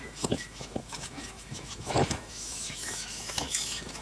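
Felt-tip marker writing on a whiteboard: faint scratches and squeaks of pen strokes, with a few small taps, the loudest about two seconds in.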